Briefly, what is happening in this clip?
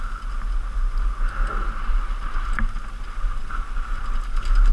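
Wind buffeting the microphone of a helmet-mounted camera during a fast downhill mountain bike descent, a loud, steady rumble, with scattered sharp knocks and rattles from the bike going over rough ground.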